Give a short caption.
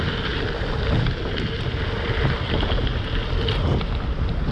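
Wind buffeting the microphone of a GoPro mounted on a gravel bike riding fast down a gravel road, with the tyres rumbling over the gravel and scattered small knocks and rattles from stones and the bike.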